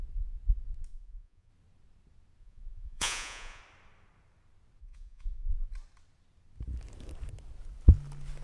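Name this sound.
gunshot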